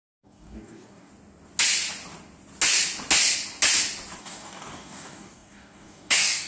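Wooden practice swords clashing in sparring: five sharp clacks, three of them in quick succession, each with a short ring in the hall.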